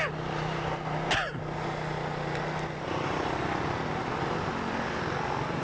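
Motorcycle engine running while riding, with steady wind and road noise. About halfway the engine note drops lower and becomes more pulsing, as when the bike slows.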